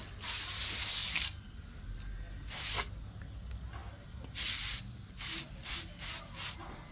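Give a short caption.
Hand trigger spray bottle squirting water-thinned paint in short hisses.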